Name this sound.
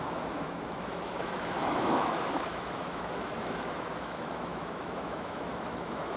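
waves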